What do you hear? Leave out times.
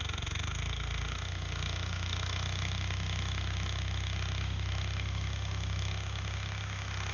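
Diesel tractor engine running steadily just after being started, a loud, even low-pitched drone.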